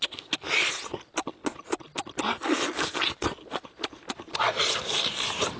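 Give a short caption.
Close-up eating sounds of a person biting and chewing grilled squid.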